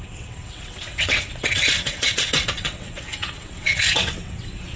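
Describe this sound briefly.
Short metallic clicks and clinks from handling and loading a homemade PVC toy gun, coming in three clusters.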